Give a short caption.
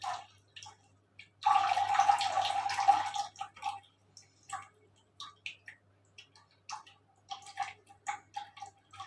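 Cat lapping water from a plastic bucket.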